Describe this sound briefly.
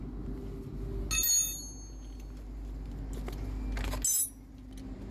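Ratchet wrench clicking in quick runs and steel spanners clinking with a brief ring against metal while a suspension link nut is worked loose, over a steady low rumble.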